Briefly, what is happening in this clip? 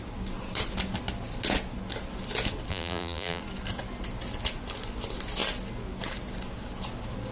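Cardboard-and-plastic retail pack of a microSD card being pulled and torn open by hand: a series of sharp snaps and crinkles at irregular intervals.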